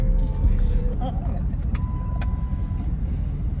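Steady low rumble of a car heard from inside its cabin, with faint voices.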